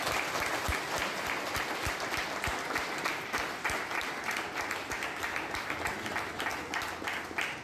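Audience applauding steadily, a dense clatter of many hands clapping, thinning a little near the end.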